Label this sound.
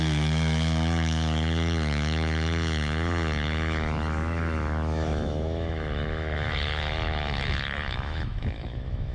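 engine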